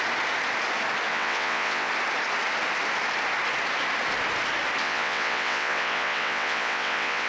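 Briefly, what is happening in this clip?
Audience applauding, steady and unbroken.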